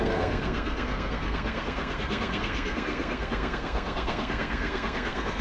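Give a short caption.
Three-cylinder steam locomotive 60163 Tornado, a Peppercorn A1 Pacific, working under steam as it approaches.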